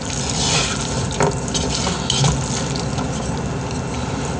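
Wooden chopsticks stirring and mixing sauced instant black-bean noodles in a bowl: a faint wet, slippery churning with a few light clicks.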